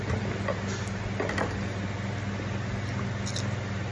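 A few soft, scattered clicks of a person eating rice and beef by hand and chewing, over a steady low hum.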